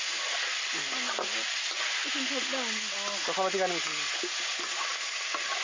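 Chicken pieces with onion and chillies sizzling in a hot black metal karahi, with a steady hiss, while a wooden spatula stirs and scrapes them around the pan.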